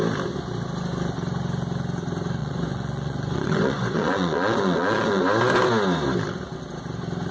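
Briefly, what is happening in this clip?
Motorcycle engine revved again and again through aftermarket universal slip-on mufflers. It idles steadily between several sharp blips of the throttle that rise and fall in pitch.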